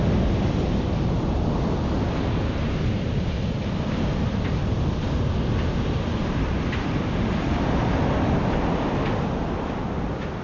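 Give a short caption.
Mediterranean surf washing onto a sandy beach, swelling and easing, with wind rumbling on the microphone.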